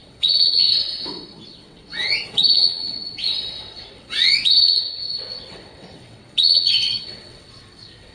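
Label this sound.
canary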